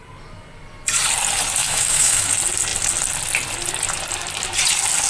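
Hot oil in a steel kadai sizzling as marinated taro (colocasia) pieces are dropped in to fry. The sizzle starts suddenly about half a second in and keeps going steadily, swelling briefly near the end as more pieces go in.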